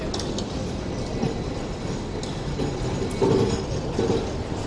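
Hong Kong double-decker tram running past on street track: steel wheels rumble along the rails, with a few louder clacks and knocks about three and a half to four seconds in.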